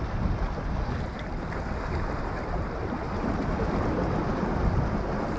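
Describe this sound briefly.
Wind gusting across the microphone in uneven low rumbles, over waves washing against the rock wall below.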